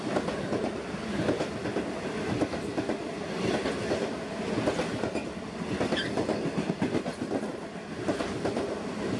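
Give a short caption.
Indian Pacific passenger train's stainless-steel carriages rolling past close by.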